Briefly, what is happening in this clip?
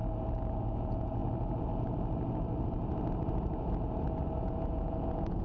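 Steady engine and road noise inside a semi truck's cab at highway speed.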